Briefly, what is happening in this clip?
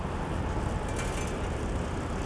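Steady low rumble of city road traffic, with a few faint clicks scattered through it.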